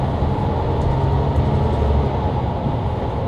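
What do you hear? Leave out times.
Mercedes-Benz Citaro C2 LE city bus under way with its ZF EcoLife automatic gearbox, heard from the rear seats near the engine: a steady low diesel rumble with running and road noise.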